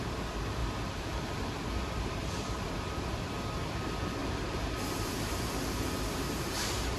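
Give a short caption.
New York City subway train noise.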